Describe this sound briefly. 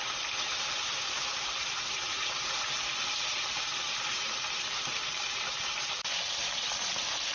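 A few soft handling clicks.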